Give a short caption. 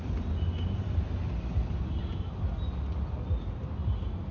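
Steady low rumble of road traffic.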